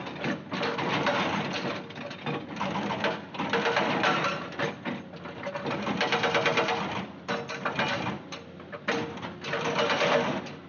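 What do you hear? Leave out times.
Excavator-mounted hydraulic rock breaker on a Cat 320D hammering its chisel into boulders.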